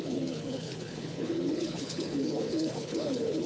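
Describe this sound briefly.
A flock of domestic pigeons cooing, with many low warbling calls overlapping without a break.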